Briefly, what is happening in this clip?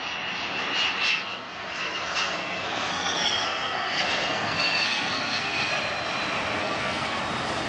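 Boeing 737-200's Pratt & Whitney JT8D turbofan engines on landing.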